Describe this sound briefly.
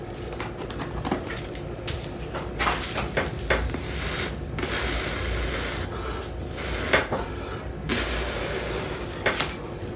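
A person blowing by mouth across wet acrylic paint on a canvas.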